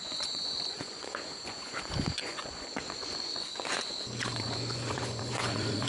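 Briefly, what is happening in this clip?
Footsteps on a rocky, leaf-strewn forest trail, scattered scuffs and clicks, under a steady high-pitched night insect chorus.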